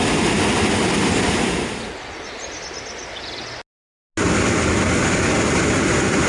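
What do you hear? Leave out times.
Small woodland stream rushing over a low rocky cascade: a steady, even rush of water.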